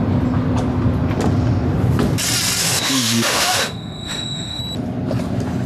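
Tool work at a fibreglass hatch: a few sharp clicks and knocks, then a cordless drill whirring for about a second and a half near the middle, with a thin high whine trailing after it. A steady low hum runs underneath.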